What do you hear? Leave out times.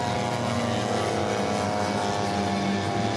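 RC model aircraft engines running steadily, a dense, even engine sound with no sudden change.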